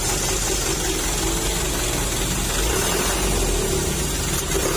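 Hino Dutro diesel truck's exhaust blowing through a 'srigala' wolf-howl exhaust tip held on the muffler outlet, at low revs: a steady, loud howling whistle over the engine's rumble, shrill with a little bass.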